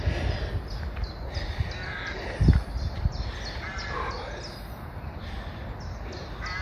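Crows cawing a few times, with a steady low rumble underneath and a single loud thump about two and a half seconds in.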